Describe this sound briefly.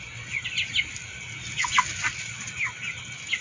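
Young chickens cheeping as they forage: scattered short, high, falling peeps, one or two at a time.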